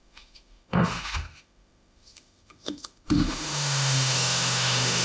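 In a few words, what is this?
orbital sander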